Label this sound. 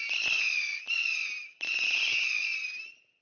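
fireworks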